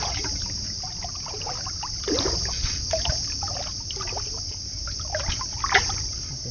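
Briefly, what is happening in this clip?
Water splashing and sloshing as a hand scoop net and crab line are worked through shallow river water, in irregular small splashes.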